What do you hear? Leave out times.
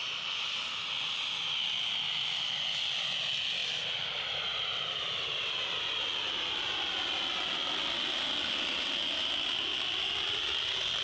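ČSD class 354.1 tank steam locomotive 354.195 pulling away with its train and hissing loudly, steam venting from its open cylinder drain cocks.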